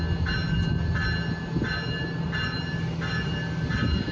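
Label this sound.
train bell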